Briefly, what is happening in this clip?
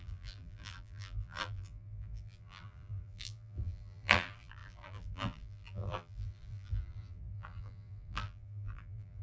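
Irregular small clicks, taps and scrapes of gloved hands turning a loose Torx screwdriver bit by hand in a laptop's screws and handling its plastic case and hard-drive parts. A steady low hum runs underneath.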